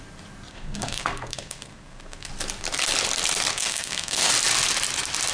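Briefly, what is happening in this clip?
Thin plastic film wrap being peeled and pulled off a clear plastic salad tray, crinkling and crackling irregularly.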